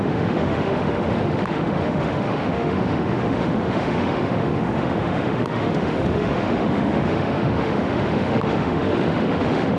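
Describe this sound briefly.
Steady rushing noise of wind buffeting the microphone of a camera on the roof of a moving car, mixed with tyres on a wet road.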